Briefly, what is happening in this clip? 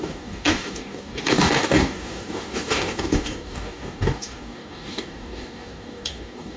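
Knife blade slicing through packing tape on a corrugated cardboard box, in a run of irregular scrapes and clicks, with cardboard flaps scraping and rustling as they are pulled open.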